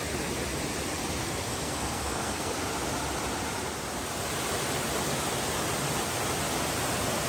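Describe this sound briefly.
Laurel Falls, a waterfall cascading over rock ledges close by: a steady, loud rush of falling water.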